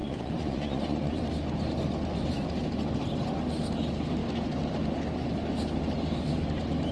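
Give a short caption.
WDM3A diesel locomotive running with a passenger train, a steady low engine drone and rolling noise that grows louder as the train draws near and its coaches pass.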